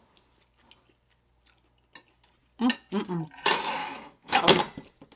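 A metal spoon clinks against a plate and serving tray as it is set down, with a few sharp clinks late on. A short voiced sound from the eater comes just before.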